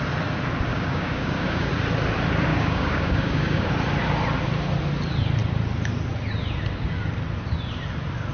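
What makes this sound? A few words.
road traffic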